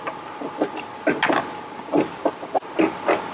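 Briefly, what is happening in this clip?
Irregular knocks and clicks of a hanging kids' ninja-warrior training ladder being handled and climbed against the van, over a faint steady hum.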